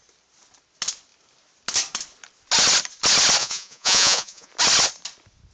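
Airsoft rifle firing four short, loud bursts in quick succession, starting a little before halfway, each about half a second long with short gaps between. A few fainter sharp clicks come before them.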